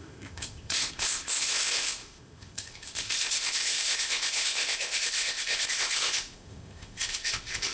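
Small kitchen knife scraping the outer crust off a pretzel rod to whittle it to a point, in quick repeated strokes. The scraping comes in several runs broken by short pauses.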